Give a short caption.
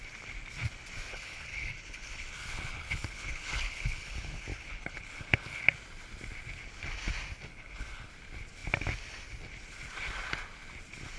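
Skis hissing and scraping through soft, slushy spring snow on a descent.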